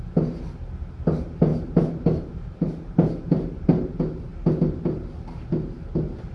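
Pen tapping and stroking on the hard surface of an interactive whiteboard as words are handwritten: a steady run of short taps, about three a second.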